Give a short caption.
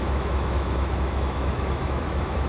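Mobile crane's diesel engine running steadily with a low rumble.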